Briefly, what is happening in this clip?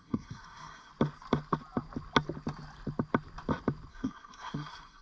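Kayak paddle at work close by: strokes and drips on the water.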